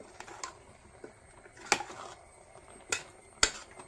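A steel spoon stirring a thick vegetable and coconut mix in an aluminium pressure cooker, clinking sharply against the pot's side a few times, the loudest clinks in the second half.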